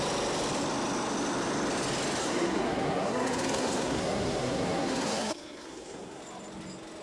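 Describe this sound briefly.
Jackhammer running continuously at a demolition site.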